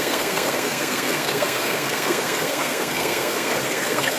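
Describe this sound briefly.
Shallow stream flowing over rocks: a steady water rush with no break.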